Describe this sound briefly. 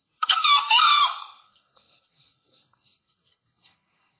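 Male green junglefowl crowing.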